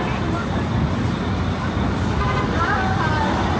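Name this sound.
street traffic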